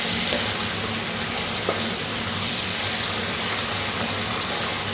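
Chicken karahi masala (chicken, tomatoes and spices in oil) sizzling steadily in the pan during the bhuna roasting stage, with a few faint ticks.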